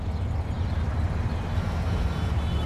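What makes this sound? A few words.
motorcycle engine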